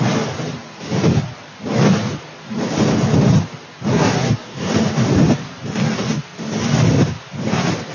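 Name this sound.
brush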